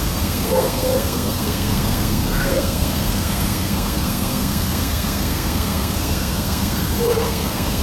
Interior Room at 41 Formby Avenue, Point Chevalier, Auckland, New Zealand - Interior Room
22 September